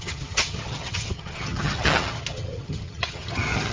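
Irregular clicks and light knocks, with a low rumble about halfway through: handling noise from fishing gear and clothing as a crappie is landed.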